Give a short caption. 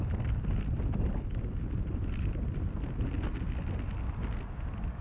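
Wind buffeting the microphone of a camera riding on a moving bicycle: a loud, steady low rumble, with short ticks and knocks scattered through it.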